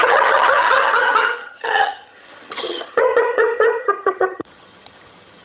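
Toddler laughing in two fits of quick, high-pitched ha-ha pulses, about six a second, with a short breathy burst between them. The laughter cuts off sharply about three-quarters of the way through, leaving faint room tone.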